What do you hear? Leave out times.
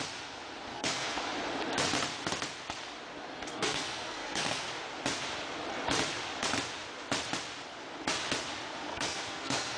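Kerala vedikkettu fireworks.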